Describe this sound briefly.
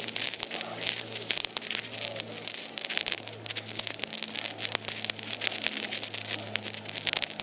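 Black Cat 1.21 Gigawatt crackling fountain burning.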